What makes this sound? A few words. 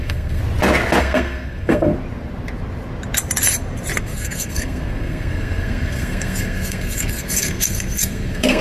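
ratchet wrench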